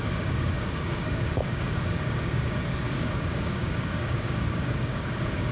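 Steady low hum of a car idling, heard from inside the cabin, with a single short click about a second in.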